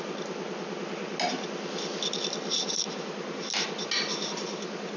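A steel ladle clinking lightly against a steel saucepan and serving bowl while curry is scooped out: a few sharp clinks and small ticks over a faint steady hum.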